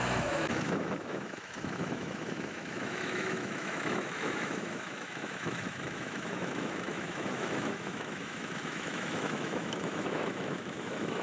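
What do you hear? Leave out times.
A compact wheel loader's engine runs and revs up and down as the machine drives and works its bucket.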